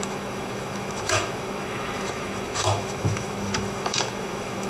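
Small plastic parts clicking as a 3D-printed VR headset hinge and its hinge pin are handled: two sharp clicks about a second and a half apart, then a few softer ticks and taps.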